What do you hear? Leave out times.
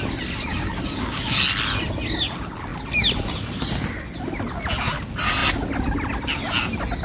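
A large flock of rose-ringed parakeets: bursts of wing flapping as birds land and take off, mixed with many shrill, repeated screeching calls.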